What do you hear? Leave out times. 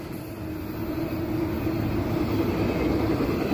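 Double-stack intermodal freight train's container well cars rolling past at close range.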